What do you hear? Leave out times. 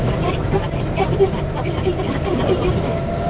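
Keihan 8000 series electric train running, heard from the front car.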